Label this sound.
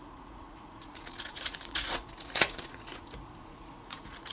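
card packaging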